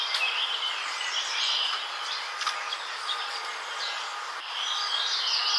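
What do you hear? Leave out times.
Several songbirds singing and chirping over a steady background hiss.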